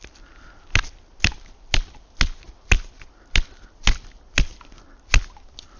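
Sharp knocks of a knife's screwdriver tip being jabbed into a coconut shell's eye, nine strikes about two a second, punching a hole to drain the coconut water.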